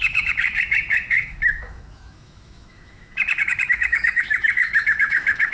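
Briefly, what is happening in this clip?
Caged male cucak ijo (green leafbird) singing loud, rough-voiced 'tembakan'.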